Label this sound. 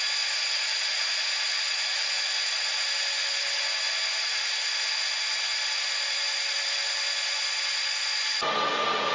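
lathe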